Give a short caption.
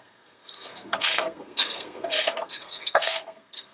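Flywheel of a Triumph 1296 cc engine turned by hand in short pushes, a scraping rub on each push, several times over, while its run-out is checked with a dial gauge.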